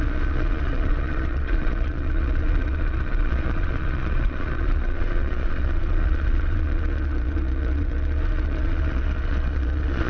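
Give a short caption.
2013 Harley-Davidson Road King Classic's V-twin engine running at cruising speed, with wind buffeting the handlebar-mounted camera's microphone.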